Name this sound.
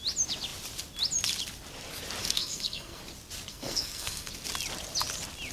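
bird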